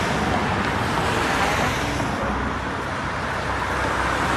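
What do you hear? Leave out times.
Ambulance vans and other convoy vehicles driving past on the road.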